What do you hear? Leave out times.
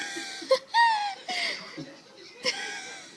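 A person laughing in several short, breathy, high-pitched bursts.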